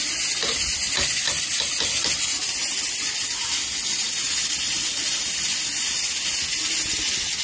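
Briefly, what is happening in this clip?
Goat meat in curry sizzling in an aluminium pressure cooker pot while a spatula stirs it, with scraping clicks.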